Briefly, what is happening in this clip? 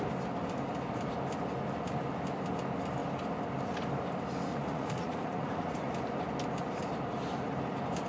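Steady running noise of a KiHa 183 series diesel express train heard from inside the carriage: engine drone and wheels on the rails, with faint scattered ticks.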